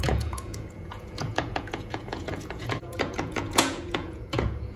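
Fork or spoon clicking against a bowl while beating eggs with chopped onion and chili: quick, irregular taps, with one louder knock about three and a half seconds in.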